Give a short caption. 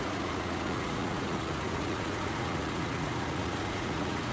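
18 HP diesel engine of a multi-blade plastic grinder running steadily, its low engine note under a constant hiss.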